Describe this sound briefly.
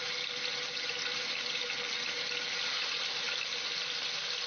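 Beef strips sizzling and frying in hot oil in a nonstick pan, a loud steady hiss with a faint steady tone under it in the first part.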